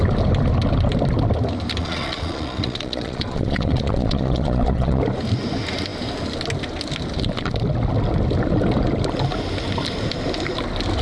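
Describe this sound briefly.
Scuba diver breathing through a regulator: a short hissing inhale.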